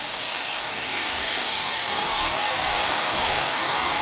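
A steady rushing noise, with no clear rhythm or pitch, that fades in over about the first second and then holds even.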